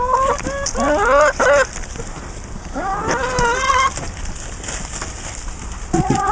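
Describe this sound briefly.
Several hens calling and clucking in repeated bouts of rising calls.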